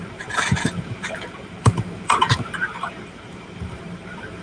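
Plastic water bottle being handled and opened: a series of sharp clicks and crackles, loudest about two seconds in, then quieter handling as it is raised to drink.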